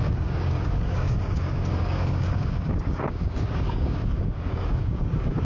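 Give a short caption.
Motorcycle riding at road speed: a steady engine and wind rumble, heavy in the low end, picked up by a small action camera's microphone.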